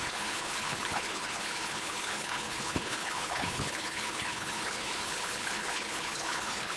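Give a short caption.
Water rushing and splashing steadily along the hull of a small electric boat under way, with a faint steady hum of a few tones running under it.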